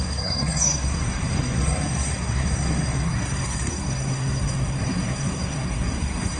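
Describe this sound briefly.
Heavy road vehicles in slow street traffic, a bus and a dump truck, with their engines running as a steady low hum.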